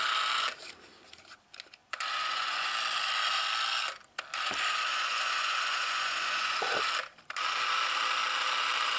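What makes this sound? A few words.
movie camera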